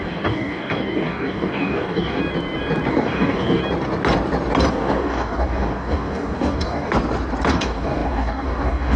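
Narrow-gauge electric tram passing close by: a steady low rumble, with the wheels giving sharp clacks and knocks over the rail joints from about four seconds in. A short chiming tune plays and stops about four seconds in.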